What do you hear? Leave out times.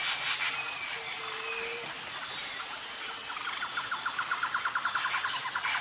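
Tropical jungle ambience: a steady high insect drone.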